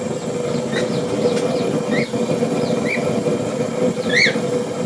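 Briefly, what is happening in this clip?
Gas wok burner lit under an empty wok, running with a steady rushing noise as the wok preheats.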